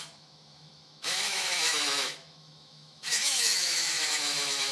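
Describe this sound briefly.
Powered surgical bone saw cutting through a dog's pelvic bone. It runs in short bursts.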